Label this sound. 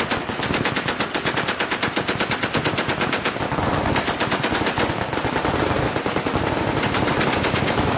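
machine gun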